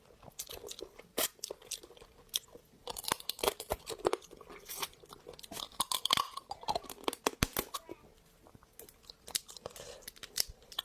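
Close-miked crunching and cracking of the spiny shell of a cooked hermit crab's leg between the teeth, with chewing; many sharp cracks, thickest in the middle of the stretch.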